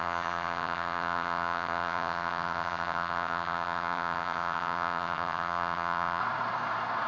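HO scale model freight train rolling past, a steady whir of metal wheels running on the rails over a constant low hum.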